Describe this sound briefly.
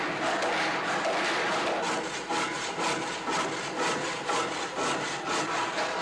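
Renovation work in a hall: repeated hammer knocks on wood, over a dense, steady din of work noise.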